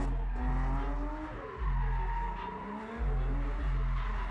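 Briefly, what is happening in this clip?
BMW E36 drifting: its engine revs up and drops back over and over, with the tyres skidding and squealing.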